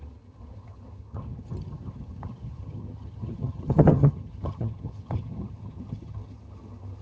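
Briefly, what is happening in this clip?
Car driving with a low steady road rumble.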